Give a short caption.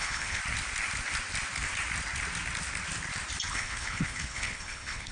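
Audience applauding in a hall.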